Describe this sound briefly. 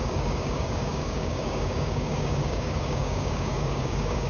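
Heavy rain in a downpour, a steady, even rushing noise.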